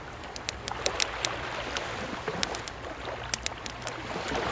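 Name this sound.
campfire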